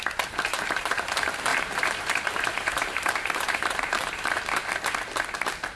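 Audience applauding, many hands clapping densely; the clapping stops near the end.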